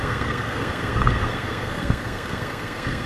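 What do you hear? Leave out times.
Motorcycle engine running steadily.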